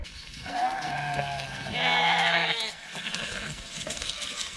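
Flock animals bleating: two long, wavering bleats of about a second each, the second one louder, followed by fainter bleats.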